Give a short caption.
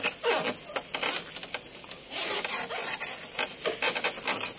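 Wood being scraped and knocked by hand.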